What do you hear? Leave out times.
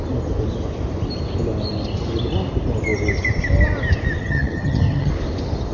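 Grey-headed woodpecker singing a run of about ten evenly spaced fluty notes that fall slightly in pitch, with other songbirds calling higher and wind in the background.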